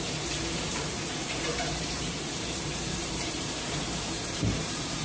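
Shower running at full flow, a steady rush of water splashing down into a freshly cleared channel drain, run to test whether the drain still backs up.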